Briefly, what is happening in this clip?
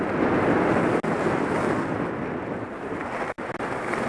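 Wind rushing over the camera's microphone during a fast downhill ski run, mixed with telemark skis hissing and scraping over groomed snow.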